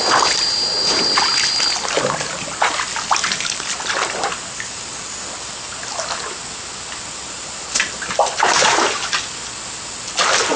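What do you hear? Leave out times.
Water splashing and sloshing as a person wades and stoops in a shallow stream.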